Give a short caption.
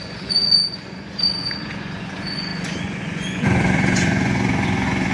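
A motor vehicle's engine running nearby.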